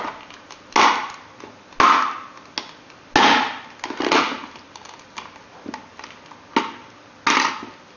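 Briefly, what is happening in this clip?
Sneakers stomping again and again on a small toy truck with a metal cab.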